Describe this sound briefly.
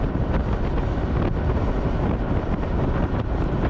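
Heavy wind rushing over the microphone while riding a Super Soco TC Max electric motorcycle.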